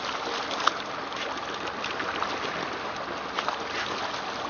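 Water washing and lapping against the side of a small fishing boat, a steady rush with a few small sharp ticks and splashes.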